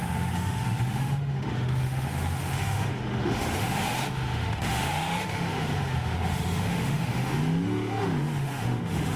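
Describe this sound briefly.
Engines of several full-size demolition-derby pickup trucks revving up and down, their pitch rising and falling in repeated sweeps as the trucks drive and ram one another.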